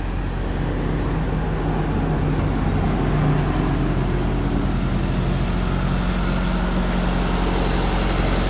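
Semi truck's diesel engine idling steadily, an unbroken low hum.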